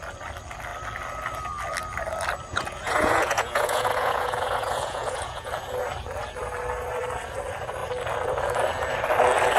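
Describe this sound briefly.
Small electric RC speedboat's motor and propeller whining as it runs across a pool, with water hissing in its wake. The whine wavers in pitch with the throttle.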